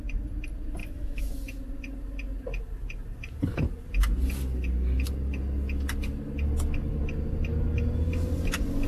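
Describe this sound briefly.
Engine and road rumble heard from inside a car's cabin as it drives and turns.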